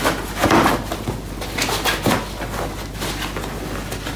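Soft rustling of a black cloth drawing bag being turned inside out and handled, in a few brief rustles, the loudest about two-thirds of a second in.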